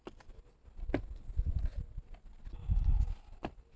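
Low rumbling bursts and three or four sharp clicks and taps: handling noise close to the microphone.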